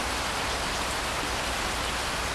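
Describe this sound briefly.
Heavy rain falling steadily, drops splashing densely into standing water on a flat surface close by, with a low rumble under the even hiss.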